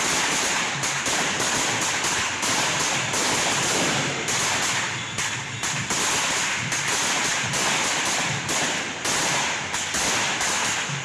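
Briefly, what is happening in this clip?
Ground-laid firecrackers exploding in rapid, continuous succession, a dense crackle of bangs with a few brief lulls.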